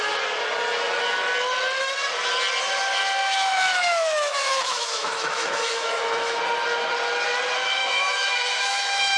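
2008 Formula One car's 2.4-litre V8 engine at high revs. The pitch drops about three and a half seconds in as the car slows, then climbs again as it accelerates, and starts falling once more near the end.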